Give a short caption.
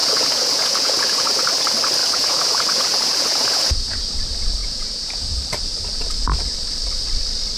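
A small forest stream trickling over mossy rocks under a steady high drone of insects.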